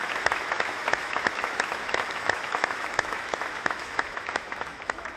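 Audience applauding, with a few loud single claps close by standing out from the crowd's clapping; the applause dies away near the end.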